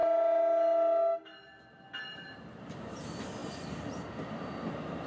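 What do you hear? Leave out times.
Grade-crossing warning bell ringing steadily while an NJ Transit Multilevel cab car sounds four horn blasts, the last the longest, as the train approaches the crossing.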